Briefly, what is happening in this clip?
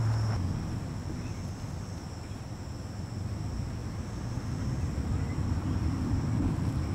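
Insects in the meadow chirring in a steady high chorus that pulses gently.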